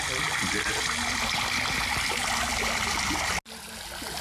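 Steady trickle of water running into a koi pond. The sound cuts out abruptly about three and a half seconds in and fades back up.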